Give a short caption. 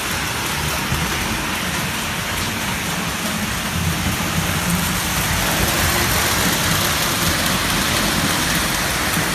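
Three-rail O-gauge model train running on metal tubular track.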